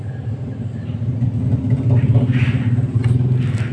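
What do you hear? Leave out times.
Steady low mechanical rumble.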